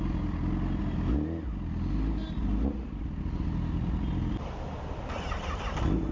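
Honda Fireblade superbike's inline-four engine running at low revs as the bike rolls slowly, with a short hissing noise about five seconds in.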